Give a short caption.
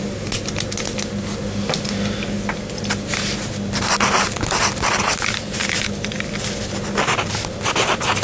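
A BIC mechanical pencil with a turquoise clip writing on lined notebook paper: irregular scratchy strokes of the lead across the page, over a steady low hum.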